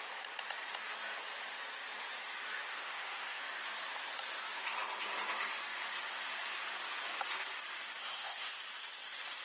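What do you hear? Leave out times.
Tyco Burlington Northern model diesel train running on the track.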